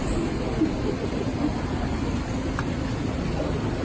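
Steady low background rumble, with a single short knock a little under a second in.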